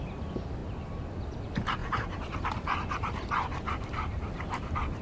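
A dog panting quickly, about four to five breaths a second, starting about two seconds in.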